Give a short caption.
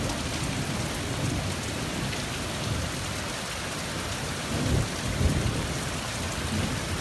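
Steady heavy rain with rolling thunder.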